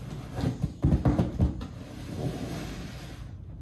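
A few soft taps of hands on a cardboard shipping box, about a second in, over faint room hiss.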